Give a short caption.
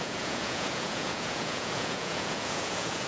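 Mountain creek swollen with spring runoff, rushing over small waterfalls and rocky cascades: a loud, steady rush of water, its tone shifting a little a few times.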